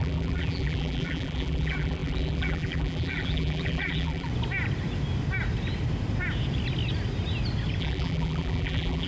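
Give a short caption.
Birds calling over a steady low background rumble.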